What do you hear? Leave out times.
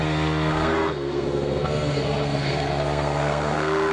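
Single-cylinder pit bike engine heard onboard at speed, revving up repeatedly and dropping in pitch at each gearshift and when slowing into corners.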